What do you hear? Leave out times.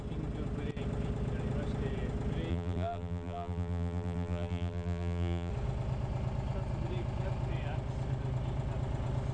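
Komatsu WA20-2E wheel loader's small three-cylinder diesel (1,200 cc, 22 ps) idling steadily, heard from inside the cab.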